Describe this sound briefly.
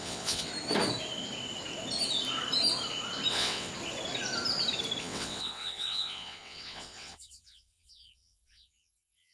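Birds chirping and calling in short repeated notes, over a steady high whine.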